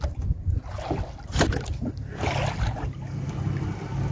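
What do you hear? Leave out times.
A gill net being hauled by hand into a wooden outrigger canoe: scattered knocks and clicks of net and gear against the hull.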